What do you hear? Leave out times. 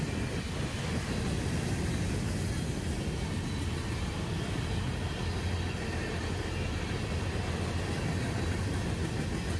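Freight train of hopper cars rolling past close by: a steady, loud noise of steel wheels on the rails, heaviest in the low end.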